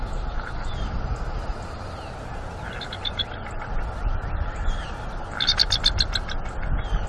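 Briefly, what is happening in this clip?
Outdoor dawn ambience.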